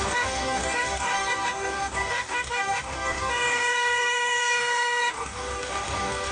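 Small Soviet-era accordion playing a tune: quick changing notes, then one long held note about three and a half seconds in, before the quick notes resume.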